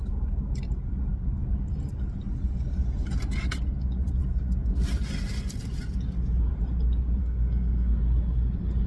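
Steady low rumble of a car idling, heard from inside the cabin, with a few short higher noises about half a second in, about three and a half seconds in, and a longer one around five and a half seconds in.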